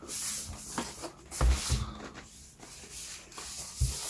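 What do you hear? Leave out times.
A cardboard product box being handled and turned over by hand: fingers rubbing and sliding on the card, with several short soft knocks.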